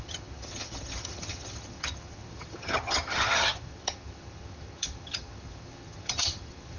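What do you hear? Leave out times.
Irregular small metallic clicks, clinks and short scrapes of hand assembly on a metal radial engine model kit. Steel rods and pins are fitted into an aluminium crankcase, a screwdriver bit is taken from a plastic bit case, and a small screwdriver turns a screw.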